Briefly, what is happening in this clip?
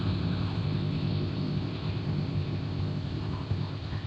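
A steady low mechanical hum that does not change.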